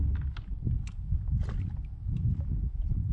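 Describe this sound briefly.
Water splashing and sloshing around a kayak in irregular bursts, with scattered sharp clicks and knocks.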